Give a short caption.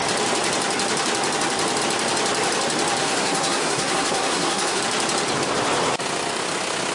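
Multi-head Jintel computerized embroidery machine running, its needle heads stitching in a fast, steady mechanical clatter.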